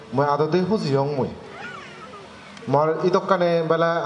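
A man speaking in two long phrases with a pause between them.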